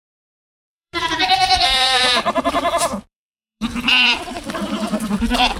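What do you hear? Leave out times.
Goat bleating.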